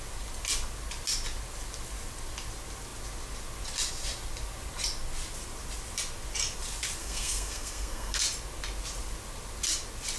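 Sharp clicks and snaps, about a dozen scattered irregularly, as a metal cover over the RAM inside a Lenovo IdeaPad S740 laptop is pressed and snapped back into place by gloved fingers. A low steady hum runs underneath.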